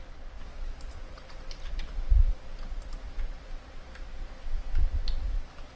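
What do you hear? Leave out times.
Computer keyboard and mouse being worked: scattered, irregular clicks over a low rumble.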